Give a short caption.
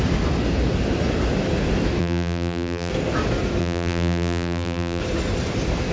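Empty coal train's cars rolling past, wheels clattering and pounding on the rails as if every wheel had a flat spot.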